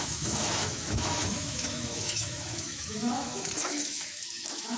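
Oiled aloo paratha sizzling on a hot tawa, with a few small crackles and soft rubbing as it is pressed and turned round with a folded tissue and then a wooden spoon.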